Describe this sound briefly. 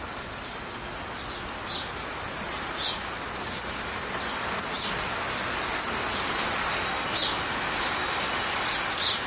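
Wind chimes ringing, many overlapping high tones struck at irregular moments, over a steady soft hiss.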